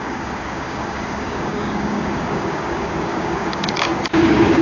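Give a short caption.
Outdoor background of steady road traffic and wind noise, broken off by several short dropouts.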